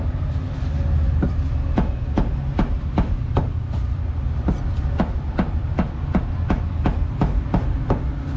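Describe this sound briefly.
Meat cleaver chopping pork on a cutting board.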